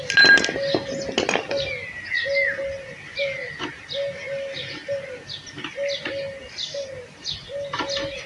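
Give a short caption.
A bird calls over and over in short repeated notes with quick falling chirps. Over it come a few sharp metallic clinks of a wrench and tools on the engine block.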